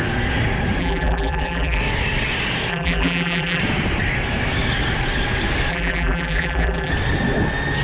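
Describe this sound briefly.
Electric go-kart's motor whining, its pitch slowly climbing as the kart gathers speed and dropping back as it slows for corners, several times over, above a heavy rumble from the chassis and tyres.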